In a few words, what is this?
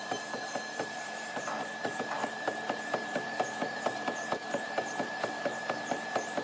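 mortising machine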